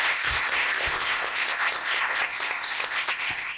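Audience applauding, a dense even clatter of many hands clapping that ends suddenly at the close.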